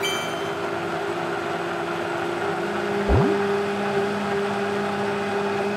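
High-powered countertop blender running steadily, blending leafy greens and liquid into a green health drink. A short rising tone cuts in about halfway through.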